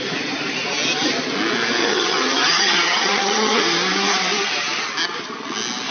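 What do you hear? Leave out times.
Several small two-stroke youth motocross bikes running on a dirt track, their engines revving up and down as they accelerate and ease off, so the pitch keeps rising and falling. The sound breaks off suddenly a few times and picks up again.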